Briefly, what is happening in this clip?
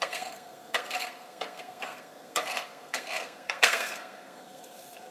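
Slag breaking away from a freshly made gas-shielded flux-cored (E71T-1C/1M) weld bead on steel plate.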